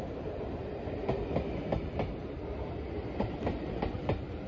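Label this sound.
diesel train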